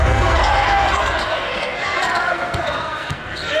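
Basketball game arena sound: crowd voices echoing in a large gym, with a ball being dribbled on the hardwood floor. It opens on the tail of a transition whoosh.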